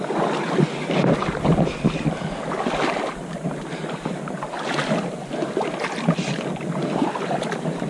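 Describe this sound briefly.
Shallow river water running and lapping over rocks, with gusts of wind buffeting the microphone and scattered small knocks and splashes.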